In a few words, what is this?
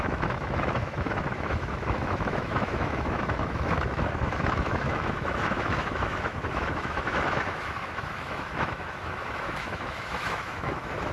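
paddle steamer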